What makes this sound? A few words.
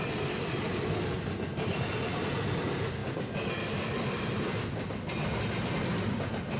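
freight train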